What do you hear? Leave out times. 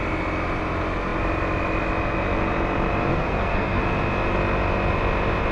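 Honda CRF250L single-cylinder motorcycle engine, fitted with a PowerBox exhaust header, running under way, its pitch rising and falling with throttle and gear changes. Wind rushes over the microphone.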